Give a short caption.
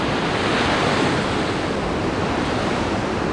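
Ocean surf breaking on the beach.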